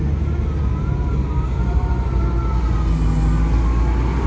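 Heavy diesel construction machinery running with a deep, steady engine rumble, a wavering high whine drifting slowly up and down over it.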